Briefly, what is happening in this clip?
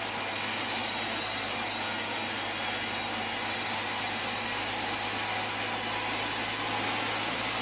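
Band sawmill blade ripping lengthwise through a squared block of very hard ironwood: a steady, loud sawing noise with a constant low hum under it.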